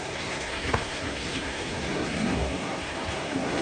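Bathtub filling from a running tap: a steady rush of water, with a light knock about a second in.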